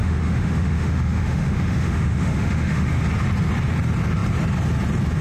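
Steady road noise heard inside a moving car's cabin: a low rumble from the engine and tyres on the pavement, with no sudden events.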